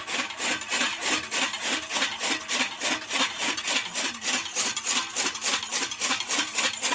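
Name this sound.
chaff cutter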